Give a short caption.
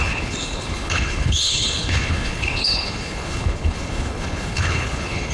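Basketball game on a hardwood gym floor: many short, high sneaker squeaks in quick succession, with low thuds of the ball and feet beneath them.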